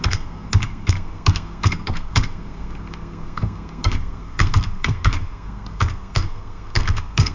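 Typing on a computer keyboard: irregular keystroke clicks, with a brief pause about three-quarters of the way through. A low steady hum lies underneath.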